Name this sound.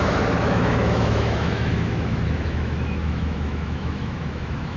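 road traffic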